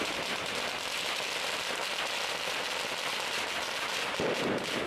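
Firecrackers going off in a rapid, continuous crackle, a dense stream of small bangs, with a stronger burst about four and a half seconds in.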